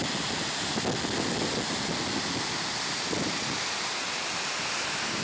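The Great Falls of the Potomac River, a waterfall and whitewater rapids rushing in a steady, dense wash of noise with irregular low swells.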